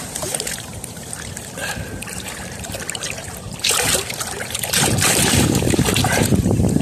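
Water splashing and sloshing, growing much louder about two-thirds of the way through.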